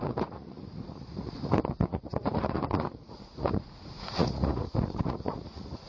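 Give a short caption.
Wind rushing and buffeting over the microphone in irregular gusts, with frequent sudden loud swells, during a fast descent under a paraglider's deployed reserve parachute.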